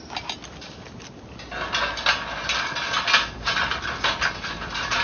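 Thin sheet-metal parts of a folding stainless-steel fire stand clinking and rattling as a metal plate is fitted into its frame: a dense run of sharp clinks from about two seconds in, with one loudest clink a little past the middle.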